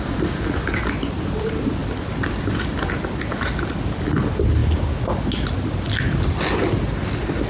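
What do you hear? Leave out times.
A person biting and chewing a bread roll filled with red and green peppers, close to the microphone: a steady run of small, short mouth clicks and soft crunches.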